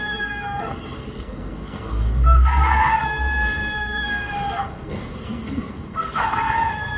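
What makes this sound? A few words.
rooster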